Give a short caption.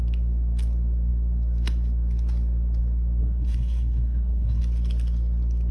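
Clear plastic photocard sleeves and binder pocket pages crinkling and ticking in scattered small rustles as the cards are handled. A steady low hum runs underneath.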